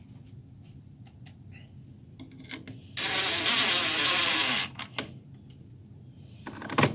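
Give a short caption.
Cordless power driver running screws into a wooden window frame to fasten a casement window crank operator.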